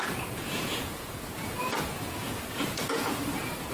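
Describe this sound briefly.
Rubber bands being stretched and snapped onto the pegs of a clear plastic Wonder Loom, with fingers knocking the plastic.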